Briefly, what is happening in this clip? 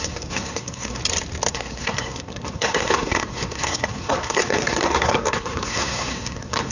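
Bubble wrap crinkling and rustling as a bubble-wrap bag is handled and pulled open, with irregular sharp crackles.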